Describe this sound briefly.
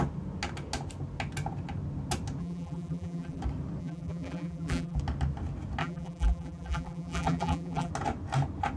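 Small screwdriver turning screws out of the cassette deck's metal and plastic chassis, giving scattered light clicks and ticks.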